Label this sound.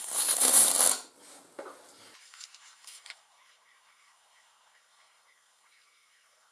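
MIG welder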